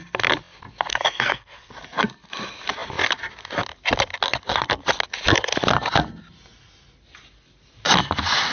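Close, irregular scraping, rustling and knocking handling noise as the phone is pushed in among toys and a white rope basketball net. It comes in two bouts with a short lull about two-thirds of the way in.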